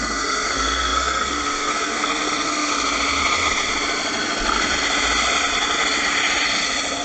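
Steady underwater hiss picked up by a submerged camera on a fishing rig, with a few faint steady hum tones and a low bump about four and a half seconds in.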